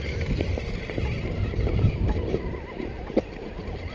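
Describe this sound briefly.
Footsteps scuffing and crunching over rocky ground.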